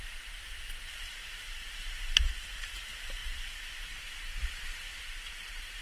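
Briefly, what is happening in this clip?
Ice axes being swung into frozen waterfall ice.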